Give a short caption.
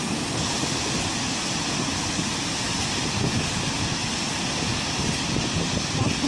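Large waterfall rushing: a steady, loud wash of falling water with no let-up.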